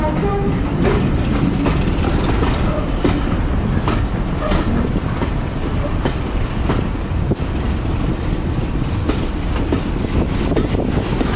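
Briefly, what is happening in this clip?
A heritage railway train running along the track, with a steady rumble and the click of wheels over rail joints.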